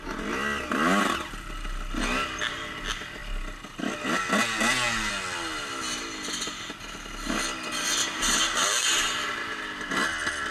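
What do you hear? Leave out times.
Off-road motorcycle engine revving and changing gear as it rides.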